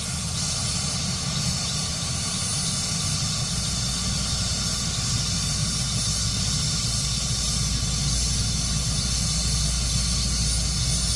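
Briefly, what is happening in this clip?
Turbine air-ambulance helicopter running on the ground, main rotor turning during startup.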